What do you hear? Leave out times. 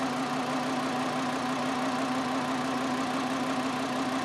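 VW 2.5-litre inline five-cylinder engine idling steadily while misfiring on cylinder two, whose ignition coil has failed.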